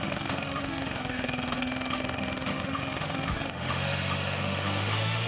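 Tractor engine running steadily with a fast even beat; its note drops lower about three and a half seconds in, and the sound fades out at the end.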